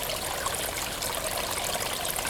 Trefaldighetsdalen, Sollefteå, Sverige - Trefaldighetsdalen
TREFALDIGHETSDALEN
Listen!
Follow the steep trail into the ravine
For each step the ravine embraces you
Breath new air!
Follow the red iron brook
Listen!
Birds, insects, fern leaves rustle
Step the footbridge, sit down on it near the well
Healing powers over centuries
Still now?
Listen!
They drank the water and washed their bodies here
Wells water´s totally clear, cool
flowing north joining iron brook water
Listen, and feel the water!
Breathe in! Breathe out!
Welcome to the well now! Sit down!
Put your hands in the water and wash yourself!
Then follow the brook down to the river
Västernorrlands län, Norrland, Sverige, July 2020